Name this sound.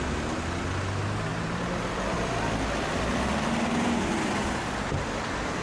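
car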